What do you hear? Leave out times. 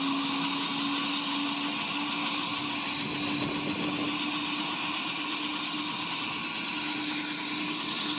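Gendarmerie helicopter starting up: the turbine's whine climbs slowly in pitch as the main rotor spins up, over a steady hiss of engine noise.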